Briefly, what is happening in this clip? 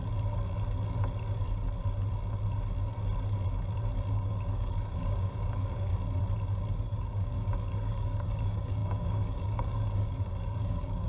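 Wind buffeting the microphone of a GoPro on a moving road bike: a loud, steady low rumble with a faint constant drone over it.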